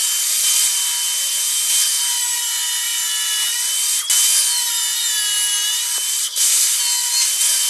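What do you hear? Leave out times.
Jobsite table saw running with a steady high motor whine, the pitch sagging briefly as the blade is loaded cutting through wood. The sound changes abruptly several times.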